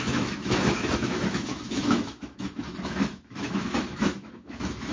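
Rummaging through a box of toy trains: an irregular clatter and rustle of plastic and die-cast pieces being moved about.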